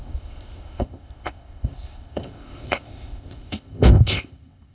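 Low steady rumble inside a car's cabin with scattered light clicks and knocks, and one loud thump about four seconds in.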